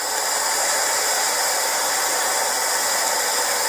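A steady, even rushing noise that does not change, with no speech over it.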